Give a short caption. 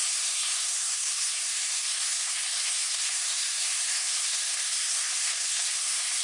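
Scored pork belly frying in a pan, the fat sizzling with a steady hiss.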